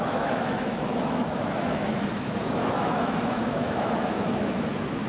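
A congregation reading a Bible verse aloud together, many voices merging into a steady, dense murmur with no single voice standing out.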